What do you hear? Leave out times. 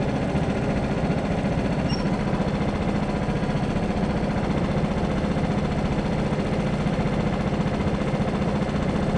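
Sodi rental go-kart engines idling steadily on the grid.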